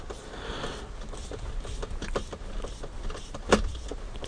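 Small clicks and taps of plastic parts being handled as a front shock is fitted to an RC car chassis, with one sharper knock near the end.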